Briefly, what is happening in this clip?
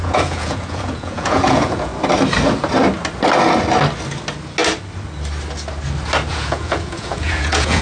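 Plastic front cowl of a Suzuki Address 125 scooter being worked loose and pulled away by hand: irregular clicks, knocks and scrapes of plastic panel, a few sharp ones louder than the rest, over a steady low hum.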